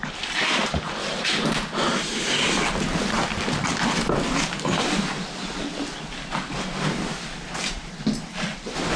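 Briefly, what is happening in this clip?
Footsteps crunching and scraping over rubble and broken tiles on a debris-strewn floor, in irregular clicks and scuffs.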